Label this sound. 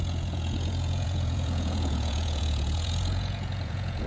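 tractor engine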